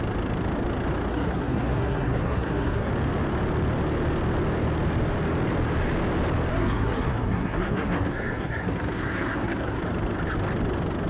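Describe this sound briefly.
Onboard sound of a Sodi RT8 rental kart's engine running hard at racing speed, loud and continuous, mixed with a dense rush of wind noise over the kart-mounted camera's microphone.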